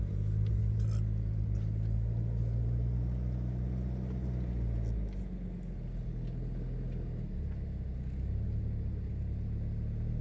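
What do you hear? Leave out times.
Toyota Hilux Surf's 2L-TE turbo diesel heard from inside the cab, pulling at low speed with the revs easing off and picking up again several times.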